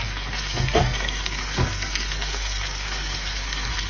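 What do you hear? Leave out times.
Chicken pieces and potatoes frying in oil in a pan, a steady sizzle.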